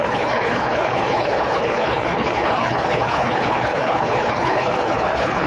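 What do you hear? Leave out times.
Steady faint hiss of room noise, with no distinct events.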